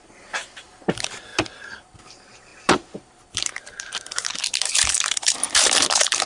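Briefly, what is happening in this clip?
Trading-card handling.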